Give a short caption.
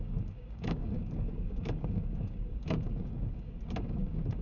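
Rain ticking during a thunderstorm over a steady low rumble.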